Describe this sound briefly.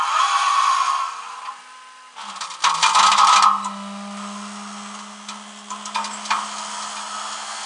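Metal clanking and rattling of tie-down hardware as a pickup is secured at its front wheel on a flatbed tow truck.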